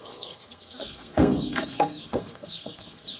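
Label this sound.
wooden poles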